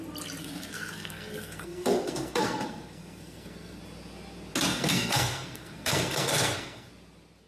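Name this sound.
water tap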